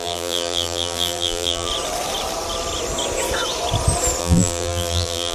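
Bird calling a quick series of short high chirps, about four a second, over a steady insect drone. A few low thuds come a little after three and a half seconds in.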